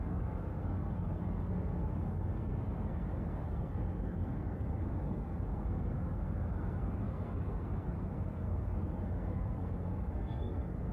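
Steady low rumble of outdoor waterfront ambience, even throughout, with a faint brief high chirp near the end.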